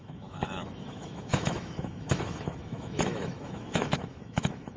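Fireworks bursting: about nine sharp bangs at irregular intervals, two of them in quick pairs about three-quarters of the way through.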